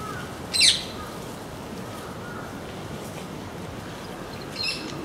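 Rose-ringed parakeet giving a short, high call about a second in, and a fainter call near the end, over a faint steady background noise.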